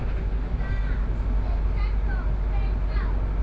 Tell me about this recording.
Neihu Line (Taipei Metro) from Xihu Station to Dazhi Station, Sony PCM D50 + Soundman OKM II